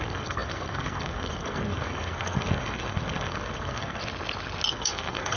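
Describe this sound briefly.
Pot of eel soup bubbling steadily at the boil under a topping of glass noodles.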